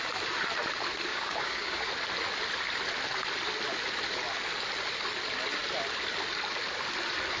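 Steady rush of flowing water, with a brief sharp tick about three seconds in.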